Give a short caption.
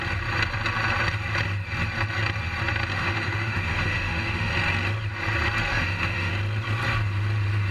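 BMW GS motorcycle engine running steadily under throttle as the bike rides a dirt track, heard close up from on the bike as a strong low drone.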